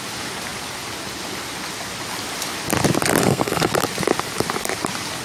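A fishing lift net (yok yo) is hauled up out of a flooded pond on a long bamboo pole. About three seconds in, water starts splashing and pouring off the rising net in a dense, irregular run of splashes and drips, which thins out towards the end. Before that there is only a steady soft hiss.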